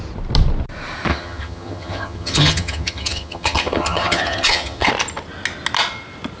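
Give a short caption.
Handling and fitting parts onto a PVC pipe end cap: irregular clicks, taps and scrapes of plastic and metal.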